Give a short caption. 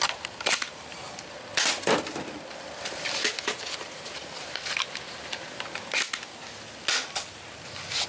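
Nerf Mega Talon foam-dart blaster being loaded, primed and fired: an irregular string of sharp plastic clicks, clacks and snaps, with darts knocking plastic bottles over.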